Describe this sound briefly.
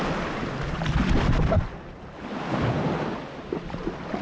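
Small sea waves washing on the beach.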